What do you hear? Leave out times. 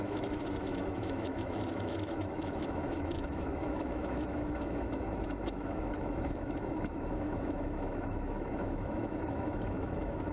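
Road noise of a Max II 6x6 amphibious ATV being flat-towed on pavement.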